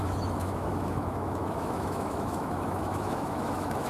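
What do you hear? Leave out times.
Steady low rumble of distant jet aircraft engines.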